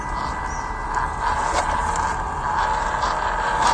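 Steady whine from a 1/16-scale WPL RC crawler's small electric motor and two-speed gearbox as it crawls slowly, growing louder toward the end, with faint crunches of the tyres over gravel and rock.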